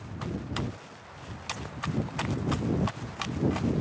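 Metal garden rake chopping repeatedly into loose garden soil, breaking up dirt clods: a steady rhythm of dull thuds with sharp clicks, about three to four strikes a second, growing louder about halfway through.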